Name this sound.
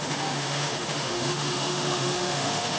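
tractor engine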